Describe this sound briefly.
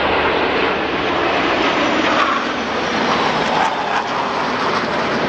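Jet engines of a large formation of military fighter jets flying past, a loud, steady rushing noise that holds without break.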